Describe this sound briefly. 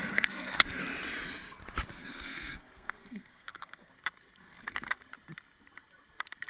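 Underwater scuba breathing through a regulator.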